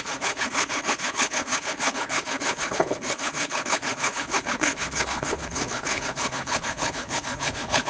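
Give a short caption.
A few sharp knocks.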